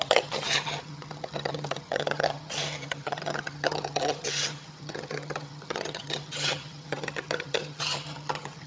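Hand scissors cutting through thick watercolor paper along a straight line, in a series of short, irregular snips.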